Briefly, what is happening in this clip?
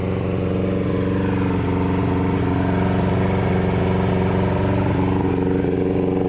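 Suzuki GSX600F Katana inline-four engine idling steadily.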